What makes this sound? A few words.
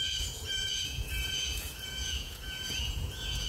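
bird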